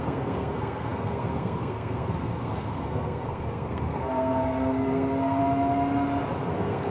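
NGT D8DD low-floor tram running along the street, heard from inside at the front: a steady rolling rumble, with a whine of several tones that rises gently in pitch from about four seconds in and fades again about two seconds later.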